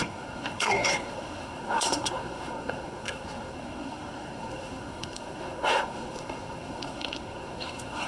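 Small metal brake clips clicking and clinking against the caliper as they are fitted by hand: a handful of sharp clicks, the loudest about half a second in with a brief metallic ring.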